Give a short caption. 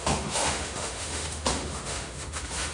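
Bare feet stepping and stamping on foam gym mats during shadow kickboxing, with a handful of sharper thuds at irregular intervals, over a steady low hum.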